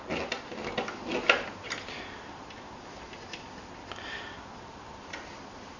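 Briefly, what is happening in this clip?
Small plastic and metal parts of a 3M Cantata 700 tape cartridge clicking and clinking as it is reassembled by hand.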